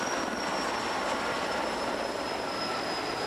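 An Erickson S-64 Air-Crane firefighting helicopter is flying overhead with a steady rotor and turbine noise. A thin high whine drops slowly in pitch as it goes.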